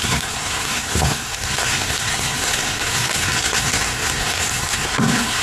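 Fried rice sizzling in a non-stick wok while a metal spatula scrapes and taps the pan as it is stirred, with sharper knocks about half a second in and near the end.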